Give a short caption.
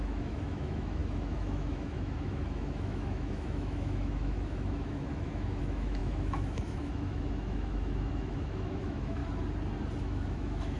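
Steady hum inside a stationary SMRT C151C metro train car with its doors open.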